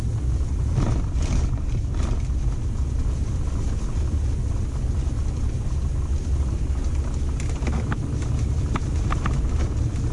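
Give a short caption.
An off-road vehicle driving along a sandy dirt track: a steady low rumble of engine and tyres.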